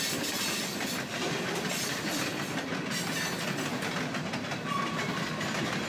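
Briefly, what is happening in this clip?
Freight train cars rolling past at close range.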